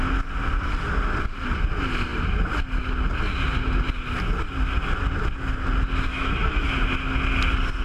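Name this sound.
jet ski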